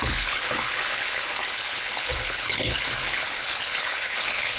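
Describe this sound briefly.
Bacon-wrapped chicken rolls frying in oil on low heat, a steady sizzle, with a string of short knocks and scrapes from wooden spatulas turning the rolls in the pan.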